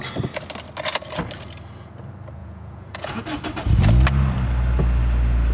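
Keys jangling in the ignition, then the Toyota Corolla XRS's 2ZZ-GE 1.8-litre four-cylinder cranks briefly and starts about four seconds in, flaring up in revs before settling into a steady idle. The engine has just had new spark plugs fitted for a cylinder-one misfire.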